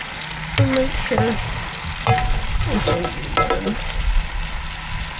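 Tilapia frying in a pan: a steady sizzle, with a couple of sharp clicks about two and three seconds in.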